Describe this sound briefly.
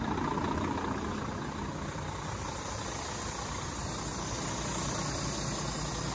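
Semi-truck tractor unit's diesel engine idling steadily, left running after a start.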